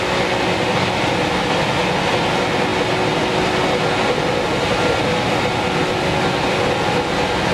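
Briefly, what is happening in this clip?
Cabin of a JNR-era electric train running at steady speed: the whine of the traction motors, held at an even pitch, over steady wheel-and-rail running noise.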